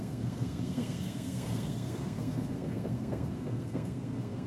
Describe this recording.
Underground until Lemonnier Station. Tech Note : Olympus LS5 internal microphones.